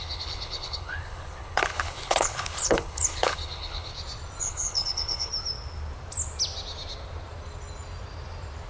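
Birds singing outdoors: short high chirps and a quick descending trill over a steady low rumble. About a second in, four sharp taps come roughly half a second apart.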